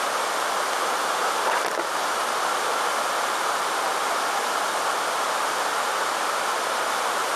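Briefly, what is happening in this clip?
Shallow mountain river rushing steadily over a stony bed.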